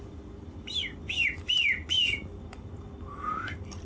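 A person whistling: four short notes in quick succession, each sliding down in pitch, then a short note sliding up about a second later.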